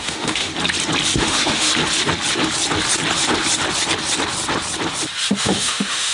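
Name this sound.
scrub brush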